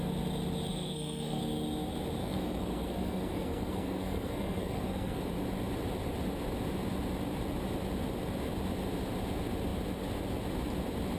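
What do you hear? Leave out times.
Porsche 944 Spec race car's four-cylinder engine at full throttle, heard from inside the cockpit over wind and road noise. The pitch climbs.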